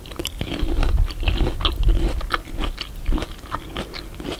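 Close-miked chewing of juicy pomelo flesh: many small wet crackles, smacks and clicks as the pulp sacs burst in the mouth, starting about half a second in and thinning out near the end.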